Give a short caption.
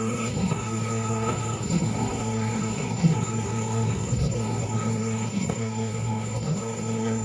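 FDM 3D printer running a print.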